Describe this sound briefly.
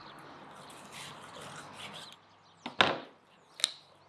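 Raw chicken being cut up with a large kitchen knife on a wooden cutting board.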